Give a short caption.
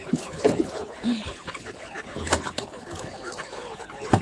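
Chickens clucking, with a few scattered sharp clicks and knocks.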